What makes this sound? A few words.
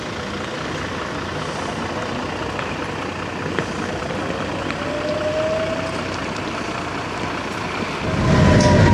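tram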